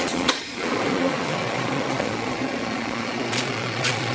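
Fadal CNC machine just switched on, its cabinet fans and electrics running with a steady whirring hum. There are a few sharp clicks, about half a second in and twice near the end, and a lower hum joins about three and a half seconds in.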